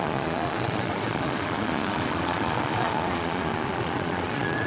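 Steady road-vehicle or traffic noise, an even rumbling hiss, with a faint voice about halfway through and a few short high-pitched chirps near the end.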